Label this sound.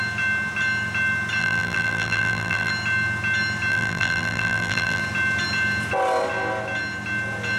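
train horn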